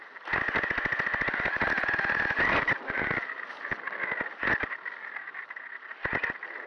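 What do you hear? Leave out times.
Traxxas Sledge RC monster truck driving over grass and pavement, heard from a camera mounted on the truck: its brushless electric motor and gears whine in repeated bursts of throttle, with many sharp knocks and rattles as the chassis bounces over the ground.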